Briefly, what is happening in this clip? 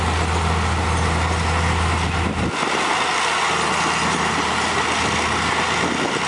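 Heavy diesel engines running with a steady low drone.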